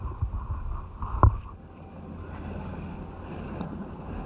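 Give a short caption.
Wind rumbling on the microphone.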